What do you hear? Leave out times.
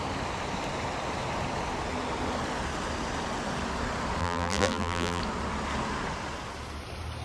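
Steady rushing of water from small man-made waterfalls into a pond.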